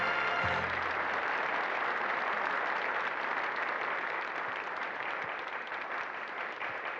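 Theatre audience applauding: a dense patter of many hands clapping that slowly fades. A brass fanfare's last chord dies away about half a second in.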